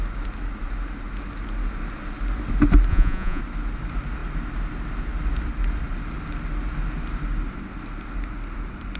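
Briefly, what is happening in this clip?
Motorcycle riding on a gravel road: steady engine and tyre noise under low wind buffeting on the camera microphone.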